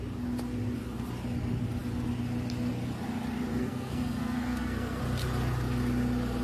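Car engine idling with a steady low hum that slowly grows louder, with a few faint clicks.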